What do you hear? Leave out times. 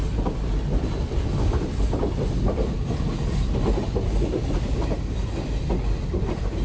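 Passenger train running on the rails, heard from inside the coach: a loud, steady rumble of wheels on track with frequent clicks and rattles, and a few brief high squeaks from the wheels.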